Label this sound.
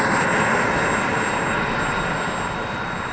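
model jet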